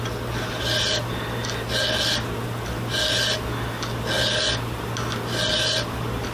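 Round hand file cutting a notch into a steel rifle barrel: six short raspy strokes about a second apart, with the file lifted between strokes. A faint steady low hum runs underneath.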